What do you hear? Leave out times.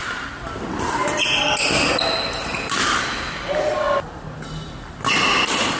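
Badminton rally: sharp racket strikes on the shuttlecock at irregular intervals, with short high squeaks and voices, echoing in a large indoor hall.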